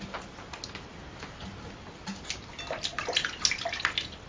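Silicone spatula stirring lukewarm water with yeast and sugar in a glass bowl: liquid sloshing with small splashes and taps, quicker and louder in the last couple of seconds.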